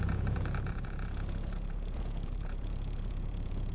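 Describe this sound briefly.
Box truck's engine running with road noise, a steady low drone that shifts a little in pitch.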